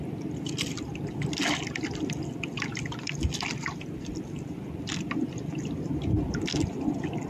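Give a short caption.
Water lapping gently against the hull of a small outrigger boat, with scattered faint clicks of handling.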